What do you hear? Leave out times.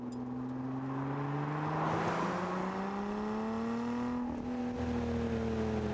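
Lotus Evora 400's supercharged V6 revving hard in short blips.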